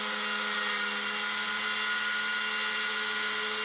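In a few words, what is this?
marble cutter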